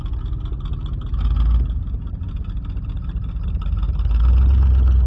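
Vehicle engine running steadily under load while a tow strap pulls the Jeep onto the trailer, with two heavy low rumbling surges, one about a second in and a longer one about four seconds in.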